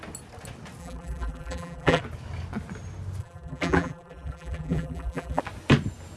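Goats' hooves knocking and thumping on the top of a box as they jump and scramble about on it, a handful of sharp knocks, the loudest about two seconds in and again near the end.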